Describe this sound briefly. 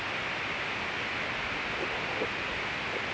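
Steady background hiss.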